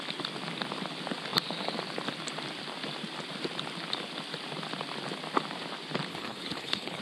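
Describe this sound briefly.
Steady rain falling on a lake's surface: an even, dense patter with many scattered sharper drop ticks.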